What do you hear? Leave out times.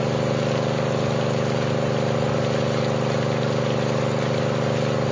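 Small engine-driven water pump running steadily at one speed, pushing water through the hose into a hand-turned bore-well drill pipe to flush the cuttings out.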